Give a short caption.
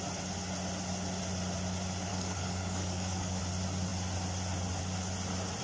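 Corn combine harvester's engine running steadily while it cuts its way along the corn rows. The steady hum grows louder as the machine comes closer.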